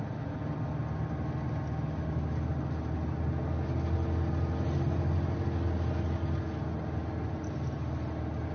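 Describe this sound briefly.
Zyryanin tracked all-terrain vehicle's engine running steadily under way, heard from inside the cab, its note shifting a few times as engine speed changes.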